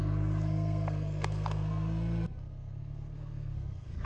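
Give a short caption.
Car engine running low and now and then revving up and down as its tyre rolls slowly over objects, with several bursts of crackling and crunching as plastic cups and bottles are crushed under it.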